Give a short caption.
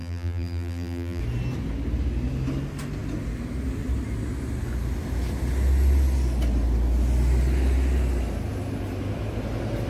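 A Konstal 105Na tram's DC traction motors and gearing, heard first from on board, where the gear whine falls in pitch as the tram slows. After a sudden cut there is a series of short beeps.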